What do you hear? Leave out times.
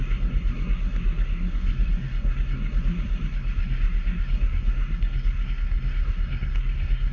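Bell 206A JetRanger in cruise flight, heard from inside the cabin: the steady beat of the two-bladed main rotor mixed with the even whine and rush of the Allison 250 turboshaft engine, unchanging throughout.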